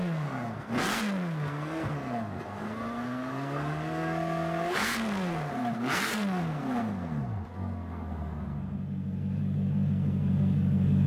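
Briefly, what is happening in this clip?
Ferrari California V8 through an aftermarket Fi exhaust, revving up and down with a few sharp cracks.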